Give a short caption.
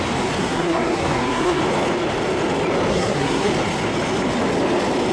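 Container freight wagons rolling past, a steady rumble of steel wheels on rail with the clickety-clack of wheels crossing rail joints.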